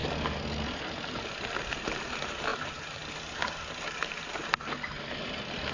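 Santa Cruz Blur TR mountain bike rolling down a dirt singletrack: a steady rush of tyre and trail noise with scattered small clicks and rattles from the bike, and one sharper click a little before the end. A low rumble sits under it in the first second and comes back near the end.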